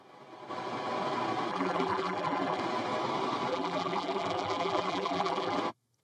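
Room EQ Wizard's speaker calibration signal, pink test noise played through a loudspeaker, fading up over about the first second and then holding steady. It cuts off suddenly near the end, when the calibration stops on a too-low input level.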